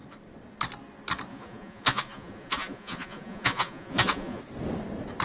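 Computer keyboard keys clicking as they are pressed one at a time with the pointed end of a sweet potato: slow, uneven clicks, roughly two a second, some in quick pairs.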